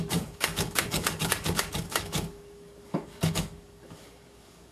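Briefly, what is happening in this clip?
Royal manual typewriter being typed on: fast runs of keystrokes with typebars clacking against the platen, in bursts with short pauses.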